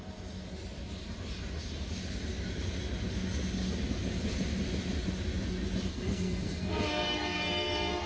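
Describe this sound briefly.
Norfolk Southern freight train's locomotive horn blowing for a grade crossing, a chord of several notes.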